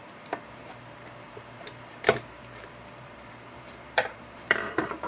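Scattered clicks and knocks as the screwed-down wooden top panel of a handmade ghost box is pried loose with a screwdriver. The loudest is a sharp click about two seconds in, with a small cluster near the end, over a steady low hum.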